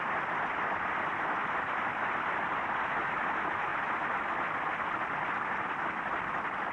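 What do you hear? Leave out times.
A large crowd applauding steadily, with dense and even clapping.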